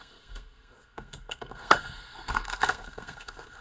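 Cellophane wrap crinkling and cardboard clicking as a sealed hockey card box is cut open and its lid lifted. There is a sharp snap about two seconds in, then a denser stretch of crinkling.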